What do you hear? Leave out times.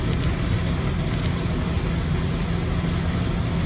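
1956 Land Rover Series 1 86-inch station wagon on the move, heard from inside the cab: its 2-litre four-cylinder petrol engine and drivetrain make a steady low drone at an even road speed.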